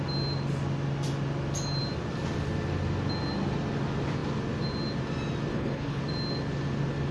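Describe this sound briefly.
Bus engine idling steadily, heard from inside the bus while it waits at traffic lights.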